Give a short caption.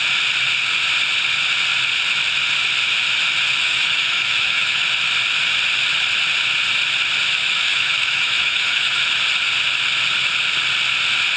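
Steady rushing noise of a Sikorsky HH-60 Pave Hawk helicopter in flight, its engines and rotor mixed with airflow over a camera mounted on the outside of the airframe.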